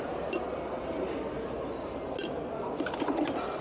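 Hard items clinking as they are handled: a light click about half a second in, a sharp loud clink about two and a half seconds in, then a quick run of smaller clinks near the end, over a steady background murmur.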